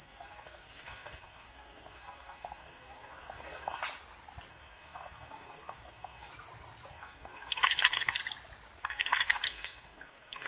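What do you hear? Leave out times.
Steady high-pitched drone of crickets, with scattered small water splashes and grass rustles as a fishing line is worked in a small water-filled hole in the mud.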